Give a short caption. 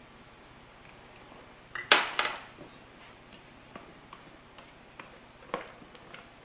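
A few separate knocks and clinks from a stainless steel mixer bowl and kitchen utensils being handled while whipped cream is scraped out of the bowl.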